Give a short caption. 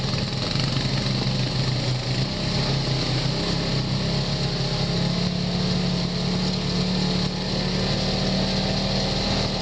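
Side-by-side UTV's engine running steadily as it drives along a dirt trail, its pitch wavering a little with the throttle.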